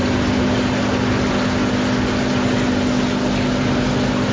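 Aquarium pump running with a steady hum over a constant wash of moving water.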